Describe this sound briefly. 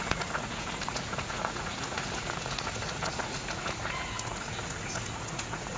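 Pot of shrimp sinigang soup at a rolling boil: a steady bubbling with many small irregular pops.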